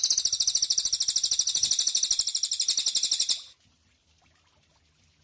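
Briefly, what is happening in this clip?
Belalang kecek katydid calling.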